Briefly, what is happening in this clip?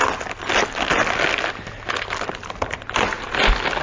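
Waxed paper wrapping around a machine vise crinkling and rustling in irregular bursts as it is handled.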